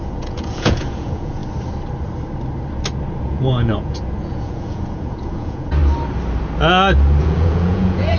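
DAF truck diesel engine idling, heard from inside the cab, with a couple of sharp clicks in the first few seconds. About six seconds in the engine note rises and gets louder as the truck pulls forward.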